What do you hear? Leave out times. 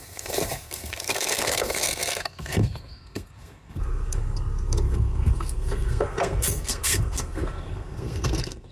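Rummaging inside a small car: bedding and plastic bags rustle while things are shifted.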